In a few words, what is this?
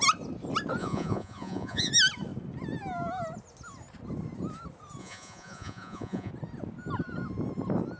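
puppy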